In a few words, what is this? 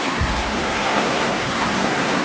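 ocean surf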